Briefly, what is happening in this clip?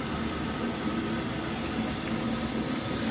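Potato slices deep-frying in a large wok of hot oil: a steady bubbling sizzle over a low steady hum.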